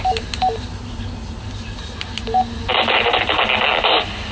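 Baofeng GM-5RH handheld radio's keypad beeps, short blips alternating between two pitches, as the receive frequency is stepped. About two and a half seconds in, a loud burst of hiss-like noise comes from its speaker for over a second, and another starts near the end.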